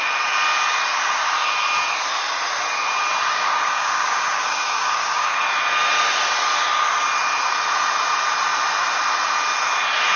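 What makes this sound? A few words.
hair dryer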